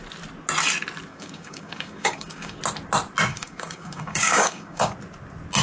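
A metal spoon clinking and scraping against a stainless steel bowl while mashing ripe bananas: irregular clinks, with two longer scrapes about half a second in and about four and a half seconds in.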